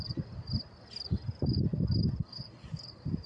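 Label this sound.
cricket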